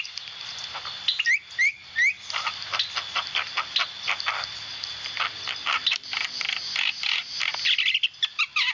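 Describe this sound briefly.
Javan myna (jalak kebo) singing vigorously.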